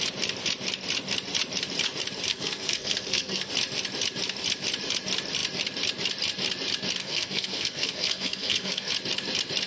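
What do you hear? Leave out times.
Warp knitting machine running at speed while knitting mesh vegetable-bag netting, giving a rapid, even mechanical clatter.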